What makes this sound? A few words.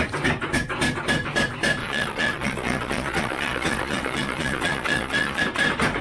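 forging hammer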